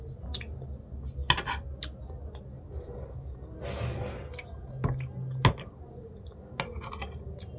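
Close-up eating sounds: chewing of rice and fish, with scattered sharp clicks of a spoon and fork against the plate.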